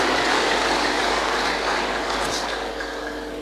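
Congregation clapping, the applause slowly dying away.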